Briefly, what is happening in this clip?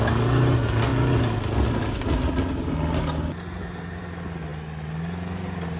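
4x4 pickup engine revving under load as it crawls up a steep dirt track, the engine note rising and falling with the throttle.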